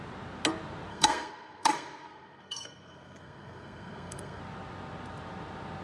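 Three hammer blows about half a second apart on a steel drift held against a rusted tapered steel bushing, each a sharp metal strike with a short ring, the second the loudest; a lighter metal clink follows about a second later. The blows are driving the bushing out of the taper of the aluminum sheave.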